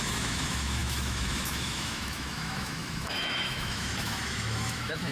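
Steady low hum of outdoor machinery or traffic in a factory yard, with a sharp knock about halfway through and a few words of a man's voice near the end.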